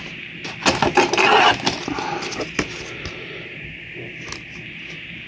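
Trading cards being handled and slid into clear plastic card sleeves: scattered small plastic clicks and rustles, with a denser cluster of rustling about a second in.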